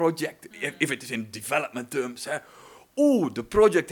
Office of Rosa Luxemburg Foundation, Johannesburg, South Africa - Jos Martens – proud people of the river…
here Jos tells about his recent revising of Binga, now Basilwizi Trust has taken over the local development work. Basilwizi, that is "the people of the river"...
The entire interview with Jos Martens is archived here:
Randburg, South Africa, 28 April 2010